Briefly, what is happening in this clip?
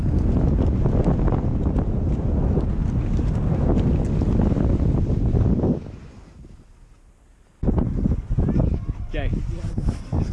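Heavy wind buffeting an action camera's microphone during a fast ski run, with skis scraping over packed snow.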